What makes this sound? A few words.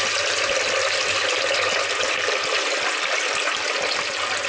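water pump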